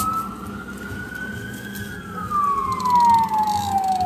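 A siren wailing in the distance: a single tone that jumps up quickly, climbs a little, then slides slowly down, repeating about every five seconds.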